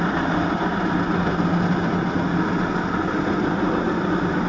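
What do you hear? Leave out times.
Jet ski engine driving a flyboard through its hose.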